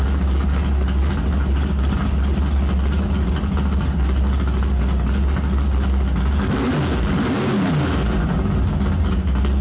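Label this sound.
car engine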